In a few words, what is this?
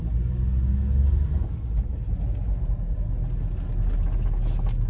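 truck engine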